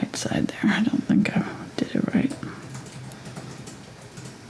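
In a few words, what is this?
speech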